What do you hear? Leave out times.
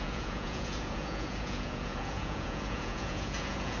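Industrial plastic shredder, driven by a Crompton electric motor through a helical gearbox, running while its cutters chop yellow plastic sheet into flakes.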